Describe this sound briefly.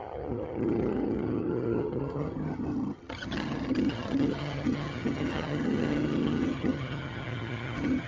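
2023 KTM 300 EXC single-cylinder two-stroke enduro engine being ridden, revving up and down over and over.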